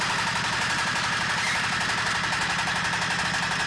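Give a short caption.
Diesel engine of a small crawler-mounted hydraulic drilling rig running steadily: a loud, rapid chugging, with a higher whine above it that changes pitch a few times.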